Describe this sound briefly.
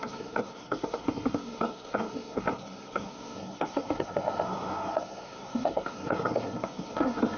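Blaupunkt Derby portable transistor radio tuned off-station.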